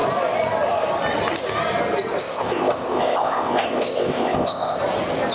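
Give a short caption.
A basketball being dribbled on a hardwood gym floor, with repeated short bounces, over steady crowd chatter echoing in a large hall.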